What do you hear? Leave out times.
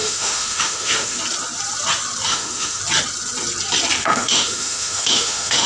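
Garlic paste sizzling in hot oil in a pot.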